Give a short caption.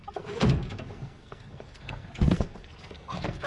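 A chicken clucking in short calls, over sharp knocks and rattles from a plastic bottle drinker being fixed to a wooden chicken coop.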